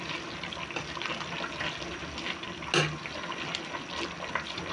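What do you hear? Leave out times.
Utensil stirring rice noodles into broth in a metal pot.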